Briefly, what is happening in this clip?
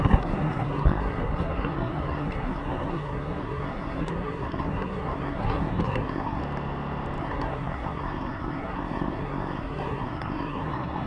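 Honda CBF125's single-cylinder four-stroke engine running as the motorcycle rides along, with rushing wind noise on the microphone.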